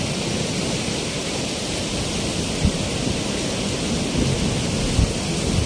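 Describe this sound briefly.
Heavy rain pouring down in a windstorm: a loud, steady hiss.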